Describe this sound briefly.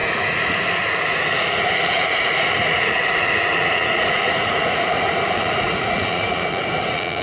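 Jet-turbine-powered RC helicopter in flight, its small gas turbine giving a continuous whine.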